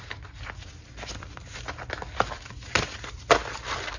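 Paper cash and envelopes being handled: a run of light rustles and irregular taps, with two sharper clicks a little past the middle.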